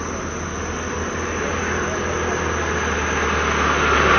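Motor vehicle passing on a nearby road, its engine and tyre noise swelling as it approaches near the end, over a steady low hum and a steady high hiss.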